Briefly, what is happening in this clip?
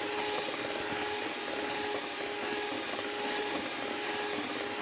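Black+Decker electric hand mixer creaming butter and sugar in a bowl.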